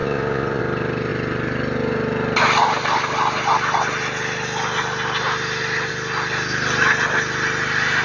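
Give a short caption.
Pressure washer (water blaster) running steadily while its jet sprays a boiled stag skull to strip off the remaining tissue and fat.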